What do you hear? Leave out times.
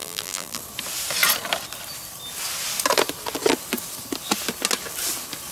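Meat and vegetable skewers sizzling over charcoal on a small folding grill.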